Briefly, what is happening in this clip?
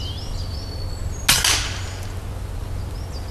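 Woodland birds chirping and trilling throughout.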